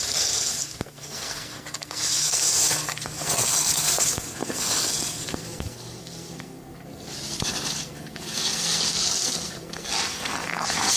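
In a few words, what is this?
skis on snow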